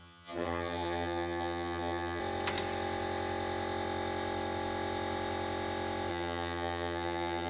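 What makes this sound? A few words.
rolling machine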